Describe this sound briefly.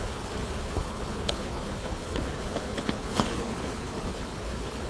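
Honeybees buzzing at a hive entrance: a steady hum of many bees flying in and out close by, with a few short sharp ticks scattered through it.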